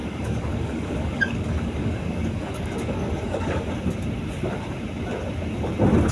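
Steady engine and road rumble heard inside a moving bus cabin while driving. A brief louder burst comes near the end.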